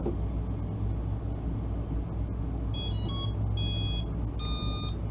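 A sharp click as the Li-Po battery connector is plugged in. A few seconds later the brushless motor's speed controller (20 A ESC driving an N2830 motor) plays its power-up tones through the motor: a quick run of stepped beeps, then two longer beeps, as the controller arms.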